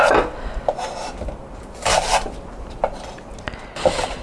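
Chef's knife cutting stalks of Korean green onion lengthwise on a wooden cutting board. A sharp knock of the blade on the board comes just after the start, then a few short scraping strokes through the stalks.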